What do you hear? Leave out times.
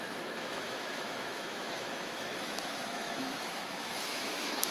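Steady background noise of an underground subway station at platform level, with a few light clicks.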